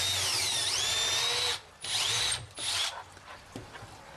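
Cordless drill boring a knob hole through a cabinet door via a drilling jig: one long run of the motor whose pitch dips and then climbs back to full speed, followed by two short bursts on the trigger.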